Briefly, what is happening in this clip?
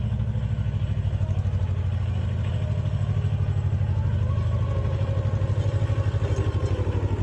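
Kubota compact tractor's diesel engine running steadily with a fast, even chug as the tractor drives out of its shed.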